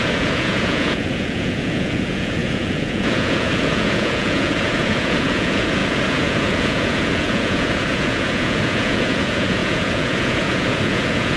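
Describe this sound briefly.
Steady rushing of fast water churning through a concrete fish pass.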